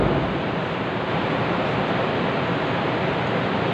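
Steady hiss of background noise in a pause between spoken passages, with a brief low bump just after the start.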